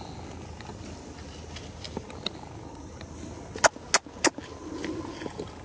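Three sharp clicks about a third of a second apart, a little over three and a half seconds in, with a few fainter ticks scattered before them.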